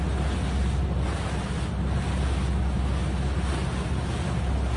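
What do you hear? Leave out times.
Wind buffeting a handheld phone's microphone outdoors over open water.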